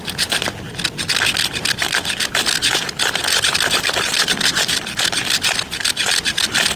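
Ferro rod being struck again and again with its scraper over birch bark and tinder, a fast run of short, sharp scrapes, several a second, to throw sparks and light the tinder.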